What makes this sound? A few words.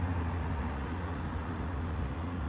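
engine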